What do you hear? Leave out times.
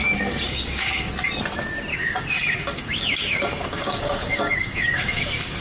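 Metal cookware and utensils clinking and knocking.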